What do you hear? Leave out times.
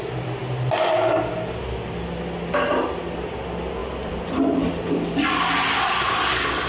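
A one-piece ceramic toilet flushing.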